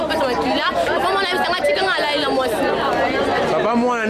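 Only speech: people talking over one another, with no other sound standing out.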